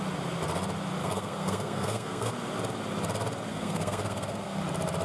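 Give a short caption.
Pulling tractor's engine running flat out under load on a sled pull.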